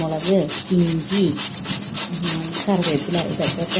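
Beetroot being grated on a stainless steel box grater: rapid, regular scraping strokes of the vegetable against the metal grating holes.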